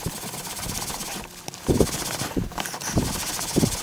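Towel buffing dried shoe polish off an Acura NSX's leather armrest: a soft rubbing hiss, then from about halfway a run of rhythmic rubbing strokes, about one every half second.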